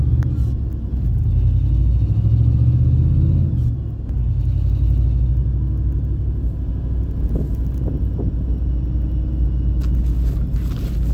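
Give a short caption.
In-cab sound of a 1995 Chevrolet Cheyenne pickup under way.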